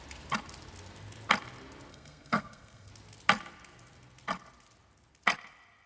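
Sharp ticks, one each second and evenly spaced, over a faint background that fades away near the end.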